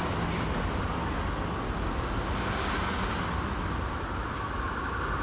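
Steady highway traffic noise: a continuous rumble and rush that swells briefly about two and a half seconds in, like a vehicle passing.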